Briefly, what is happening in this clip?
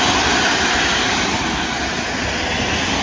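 Intercity passenger train hauled by an EU07 electric locomotive passing, a steady rush of wheel and rail noise.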